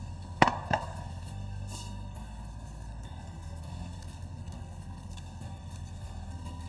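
Gloved hands working raw egg into minced chicken in a glass baking dish: two sharp knocks about half a second in, then quiet hand-mixing over a steady low hum.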